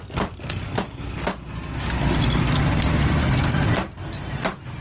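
Green glass soda bottles being popped open one after another with an opener rod: about nine sharp pops over a steady low rumble.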